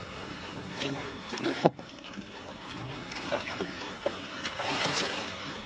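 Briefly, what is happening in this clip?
A hooked fish thrashing and splashing at the surface beside a boat, in irregular bursts.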